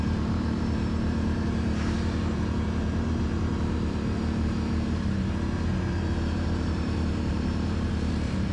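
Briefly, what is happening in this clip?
Can-Am Outlander 1000 XMR ATV's V-twin engine running steadily under way, its pitch dipping briefly a few times as the throttle is eased and picked up again.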